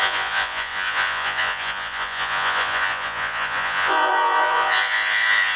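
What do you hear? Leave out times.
Freight cars rolling past with steady wheel-and-rail noise, while a diesel locomotive's air horn sounds a long blast, a short one.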